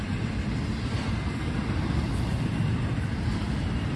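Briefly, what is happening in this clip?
A train rolling past: a steady, loud rumble of its cars on the rails.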